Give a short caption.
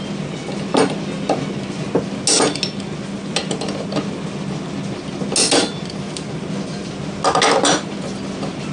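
Metal parts of a small ride-on railway truck (side frames, bolster and steel wheelsets) clinking and knocking as they are handled and fitted together with pliers: about ten separate sharp clanks, a few of them ringing briefly.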